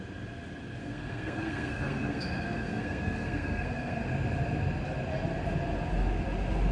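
Taipei Metro C371 steel-wheel metro train pulling out of the platform: a steady whine that rises slightly in pitch as it gathers speed, over a rumble of wheels on rail that swells about six seconds in.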